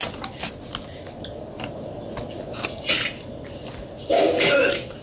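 Close-up chewing and biting as a person eats oxtail, with scattered short clicks like a plastic fork tapping the food container, and a louder burst of sound about four seconds in.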